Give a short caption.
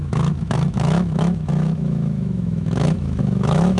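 Off-road vehicle engine running and revved again and again.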